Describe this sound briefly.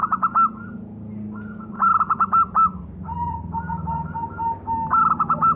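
Zebra dove (perkutut) singing its cooing call.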